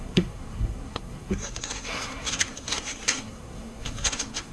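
A 3x3 speedcube being turned fast in a speedsolve: a few single clicks, then a rapid run of plastic clicking and clacking from about one and a half seconds in.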